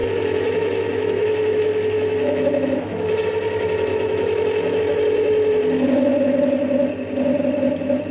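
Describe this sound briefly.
Small clicks and knocks as an end mill is fitted into a metal lathe's chuck.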